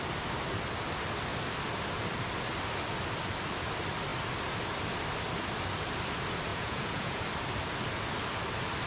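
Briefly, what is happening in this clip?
Steady rush of a waterfall.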